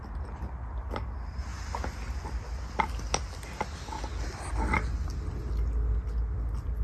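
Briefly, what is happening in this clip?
A Norwegian Buhund gnawing on a collarbone: irregular clicks and crunches of teeth on bone.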